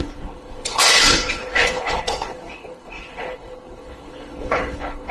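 Pliers clinking and scraping on a steel rod and steel leaves as the leaves are bent by hand: a few irregular metallic clinks, the loudest about half a second in.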